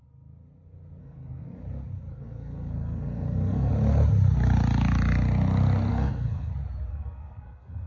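A motor vehicle passing close by on the street: engine and tyre noise swell up, are loudest about halfway through, then fade away.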